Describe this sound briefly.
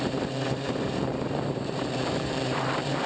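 DJI F450 quadcopter's four 2212/920kv brushless motors spinning 1045 propellers in flight, a steady buzz whose pitch wavers up and down with throttle changes.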